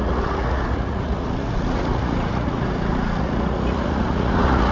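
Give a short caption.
Engine and road noise of a motorcycle riding slowly past a line of stopped, idling cars and trucks.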